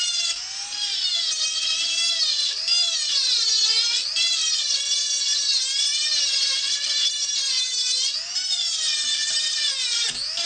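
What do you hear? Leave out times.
Handheld rotary tool with a mounted abrasive grinding point, whining at high speed as it grinds rust off a drop-forged steel pipe wrench.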